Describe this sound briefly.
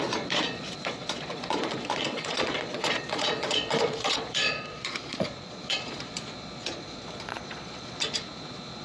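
Light metallic clicks and taps, irregular and clustered, as a brass fitting is worked and threaded by hand onto an air-conditioner condenser's service valve.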